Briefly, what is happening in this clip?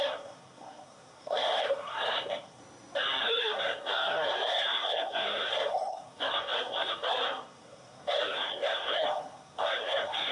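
The other side of a phone call heard over a mobile phone's loudspeaker: one voice talking in phrases with short pauses, with a thin phone-line sound.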